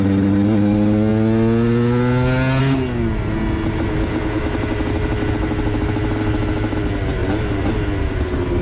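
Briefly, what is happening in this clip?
Aprilia MX125 supermoto's 125 cc single-cylinder two-stroke engine under way, its revs rising and falling with the throttle.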